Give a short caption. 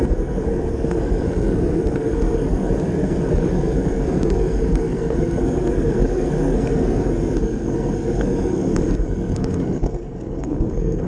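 Steady rush of wind over a bike-mounted action camera's microphone while riding at race speed in a road-cycling bunch.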